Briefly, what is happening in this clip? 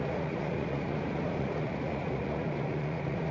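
Ducati M900 Monster's air-cooled L-twin engine running under way, its pitch stepping up and down several times with the throttle. A thick rush of wind noise on the microphone lies over it, and the whole is loud.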